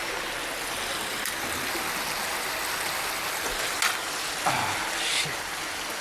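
Shallow water running steadily through a concrete spillway, with two sharp clicks about one and a half and four seconds in, the second the louder.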